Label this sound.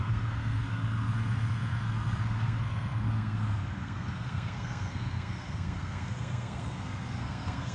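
construction machinery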